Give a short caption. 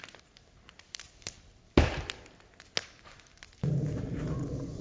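Wood fire crackling and popping in quick irregular snaps, with a few sharper, louder pops.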